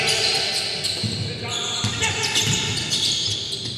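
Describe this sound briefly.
Indoor basketball game: the ball bouncing on the wooden court and players' voices calling out, echoing in the gym.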